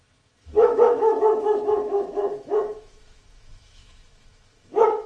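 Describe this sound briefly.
A dog barking.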